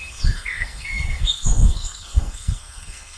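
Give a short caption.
Small birds singing and chirping, with short high trills and chirps all through.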